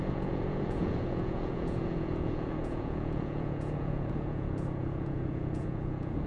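Motorcycle engine running steadily while riding at road speed, under a constant rush of wind on the microphone, with the rider's jacket flapping noisily behind.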